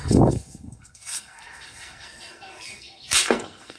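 Plastic toy pump-action gun being handled: a short loud rush of sound near the start, then two sharp clicks in quick succession about a second before the end.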